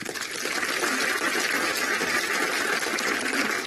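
Audience applauding: a dense spatter of clapping that builds over the first second, holds steady, then thins out near the end.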